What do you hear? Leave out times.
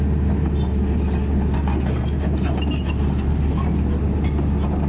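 CAT 320D excavator's diesel engine running steadily while its steel tracks clank and click as the machine travels.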